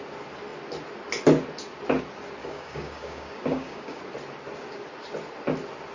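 Eating by hand from stainless steel plates: soft wet squishing of rice being mixed and chewed, with a few sharp clinks of steel bowls and plates. The loudest clink comes a little under one and a half seconds in.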